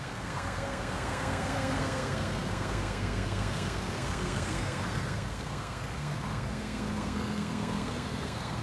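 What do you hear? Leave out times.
Heli 3-ton diesel forklift engine running, its note rising and falling as the hydraulics work the rotating bale clamp, with road traffic going by.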